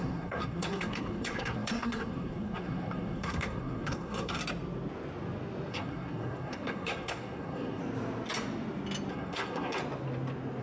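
Irregular metallic clicks and clanks of bolts, nuts and tools being worked on a steel truck chassis frame during assembly, over a low steady workshop hum.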